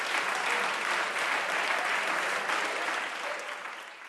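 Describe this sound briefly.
A small group of people applauding.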